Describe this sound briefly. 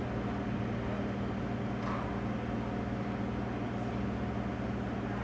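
A steady low hum made of a few fixed tones over a noisy background.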